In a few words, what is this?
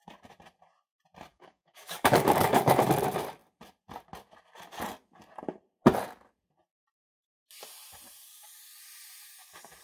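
balloon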